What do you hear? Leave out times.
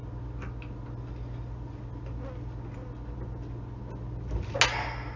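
PEX crimping tool being squeezed onto a crimp ring on 3/4 inch PEX tubing.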